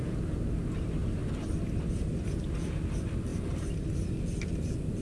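Small boat engine running steadily, a low drone, with faint light ticks over it.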